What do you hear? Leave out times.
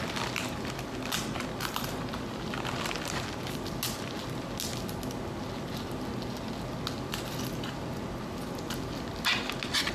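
Boiled crab and crawfish shells being cracked and peeled by hand: irregular sharp cracks and clicks.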